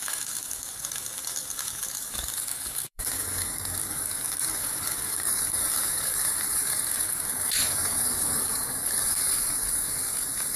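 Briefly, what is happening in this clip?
Andouillettes sizzling on an indoor electric grill, with a steady hiss and scattered crackles and pops as fat spits and bubbles in the tray beneath the grate.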